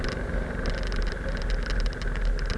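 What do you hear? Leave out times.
Enduro motorcycle engine running at a fairly steady speed, heard from on the moving bike, with wind rumbling on the microphone.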